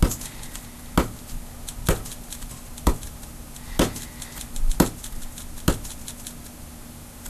weak footstep on wood